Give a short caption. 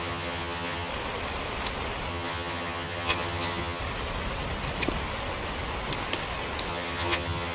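Small wooden jigsaw puzzle pieces handled and set down on a table: irregular light clicks and taps of wood on wood.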